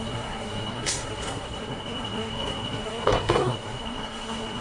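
Fish market background noise with a steady high-pitched whine, a couple of sharp clicks about a second in, and a short louder noise about three and a half seconds in.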